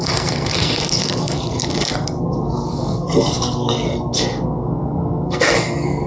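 Plastic bag of salad greens crinkling and rustling as it is handled, followed by a few short knocks of containers being set down on a kitchen counter.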